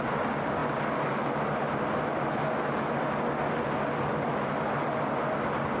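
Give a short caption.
Steady, loud din of iron ore processing machinery: a conveyor belt carrying crushed ore and the ball mill it feeds running continuously, with a low motor hum under the noise.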